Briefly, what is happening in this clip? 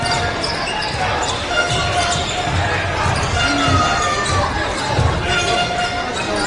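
Indoor basketball game sound: a ball dribbling on a hardwood court, sneakers squeaking and crowd voices echoing in the arena hall.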